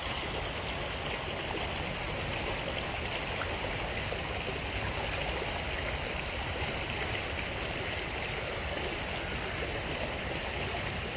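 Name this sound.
floodwater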